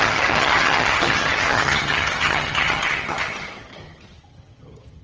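Applause from the audience and players, dying away about three and a half seconds in.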